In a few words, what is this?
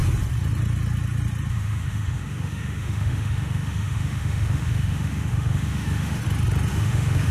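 motorcycle engine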